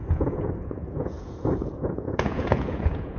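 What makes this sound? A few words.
fireworks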